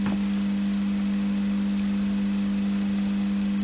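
A steady low electrical hum with a few faint overtones, unchanging in pitch and level, and one faint tick shortly after the start.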